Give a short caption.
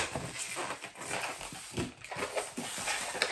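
Latex twisting balloon squeaking and rubbing under the hands as it is stretched and handled, with a few sharp clicks from the latex.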